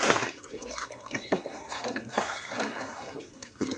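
Floodwater splashing and sloshing in irregular surges as someone moves through it.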